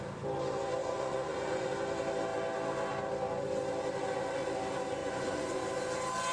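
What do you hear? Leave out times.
Norfolk Southern freight train: the locomotive's air horn blows in long blasts with short breaks.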